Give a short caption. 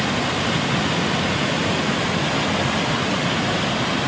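Rushing water of a gorge river or waterfall.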